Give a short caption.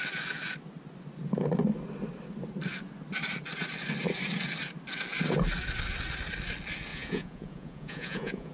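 Abu Garcia Black Max spinning reel being cranked, its gears whirring steadily as monofilament line winds onto the spool.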